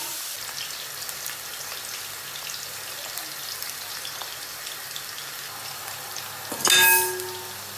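A pan of chicken stock simmering faintly, with small clicks and scrapes of a wooden spatula. About six and a half seconds in, a single loud ringing clank of cookware being knocked as the whole boiled chicken, nearly dropped, is lifted out of the pan.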